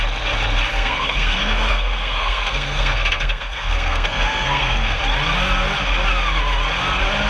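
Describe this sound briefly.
Engine of an Alumicraft single-seat Class 10 off-road race buggy heard on board at racing pace, its pitch rising and falling again and again as the throttle is worked.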